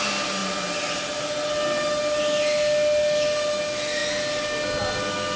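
CNC router spindle running with a steady high whine as its carving bit engraves a wooden board, over an even hiss of cutting noise.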